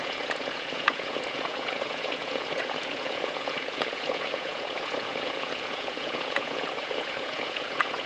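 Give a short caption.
Thin stream of spring water falling from a spout onto rocks: a steady trickling splash.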